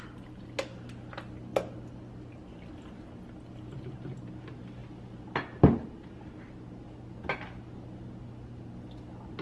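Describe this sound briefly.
Scattered clinks and knocks of a drink bottle and kitchen containers being handled and set down on a counter.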